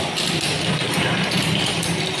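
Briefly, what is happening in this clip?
Irregular small clicks and scrapes of a bare wire being bent and threaded through the brass screw terminals of socket fittings on an electrical switch board, over a low steady hum.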